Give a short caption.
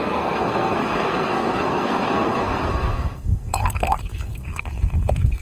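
Aluminium stovetop moka pot steaming with a steady hiss.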